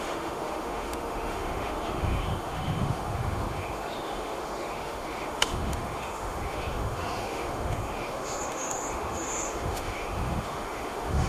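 A golf club strikes through the sand on a greenside bunker shot, a single sharp crack a little before five and a half seconds in. Behind it, a chirping call repeats about twice a second, and wind gusts rumble on the microphone.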